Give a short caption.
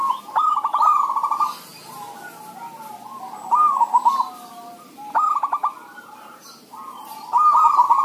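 Several zebra doves (perkutut) cooing back and forth.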